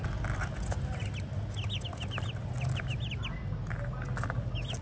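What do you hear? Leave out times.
Ducklings peeping.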